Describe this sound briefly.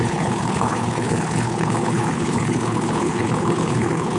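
Supercharged V8s of two doorslammer drag cars idling steadily as they creep toward the starting line, including the blower-topped engine of a 1967 Nova-bodied car.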